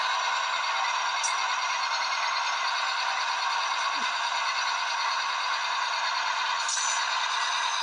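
Sound-equipped model of an NR class diesel locomotive, its onboard sound decoder playing diesel engine sound through a tiny speaker as it runs on DC power. The sound is steady and thin, with no bass. Two brief high chirps come about 1 and 6.6 seconds in, and a short high tone sounds near the end.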